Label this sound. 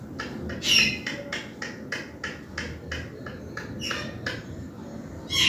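parakeet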